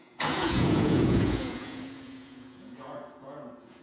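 Turbocharged Honda H23 VTEC engine in a drag-built Civic starting up with a sudden loud burst about half a second in. The sound then falls away over the next two seconds to a much quieter, steady level.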